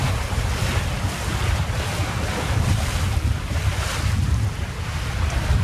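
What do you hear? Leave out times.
Wind buffeting the microphone over the rush of water along a small sailboat's hull as it runs through rough seas in a strong breeze.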